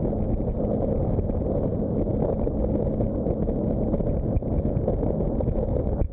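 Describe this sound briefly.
Steady rush of wind buffeting the microphone and water churning under a towed banana boat moving at speed, with a faint steady engine drone from the tow boat underneath.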